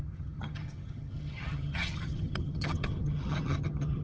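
Footsteps and handling noise on a concrete floor over a steady low rumble, with a few sharp clicks or knocks about three seconds in.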